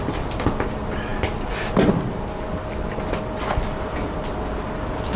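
Kitchen clatter: scattered knocks and clicks of utensils and cookware, with one louder knock about one and a half seconds in, over a steady hum of kitchen equipment.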